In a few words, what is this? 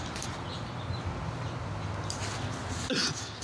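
cough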